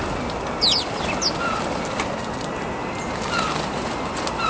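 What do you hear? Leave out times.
A flock of house sparrows at a seed feeder giving scattered short chirps and sharp calls over a steady background noise.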